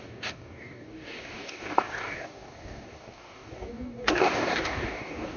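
Shallow sea water washing over wet sand at the shoreline, with a louder rush of water about three-quarters of the way through.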